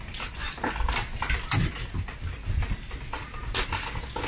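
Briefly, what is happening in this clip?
Animal paws and claws on wooden deck boards: irregular light clicks and a few soft thumps as a Samoyed puppy and a lynx move about.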